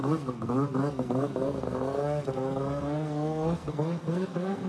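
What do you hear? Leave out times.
Polaris Assault snowmobile on a wheel kit.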